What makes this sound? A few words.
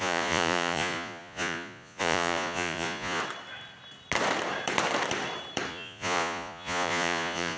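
fireworks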